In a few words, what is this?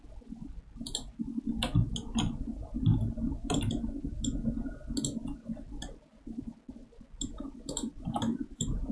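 computer mouse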